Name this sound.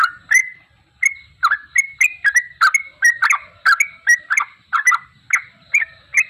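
bulbul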